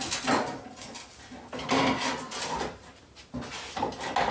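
Steel tube sections of a roof basket being handled and slid together on a table, giving several knocks and scrapes, the loudest a sharp knock about one and a half seconds in.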